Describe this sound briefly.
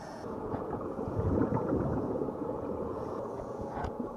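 Underwater sound of a diving pool picked up by a submerged camera: a steady hum under a bubbling rush.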